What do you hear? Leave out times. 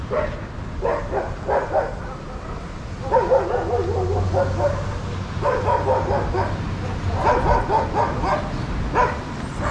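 Dog barking and yipping repeatedly in quick clusters of short calls.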